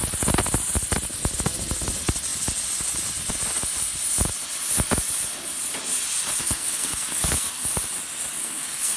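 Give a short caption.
Oxy-fuel cutting torch blowing its oxygen jet through steel plate: a loud, steady hiss with crackling and popping from the sparks and molten slag.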